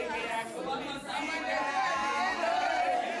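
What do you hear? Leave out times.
Several women talking at once: overlapping chatter with no single voice standing out.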